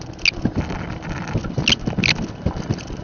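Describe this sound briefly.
Computer mouse button clicks: about ten short, sharp clicks at irregular intervals.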